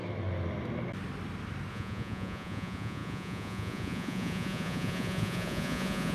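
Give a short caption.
Modified cars accelerating away one after another, their engines revving up through the gears with rising and falling pitch.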